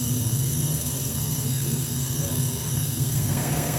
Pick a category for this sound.
Sound effects > Objects / House appliances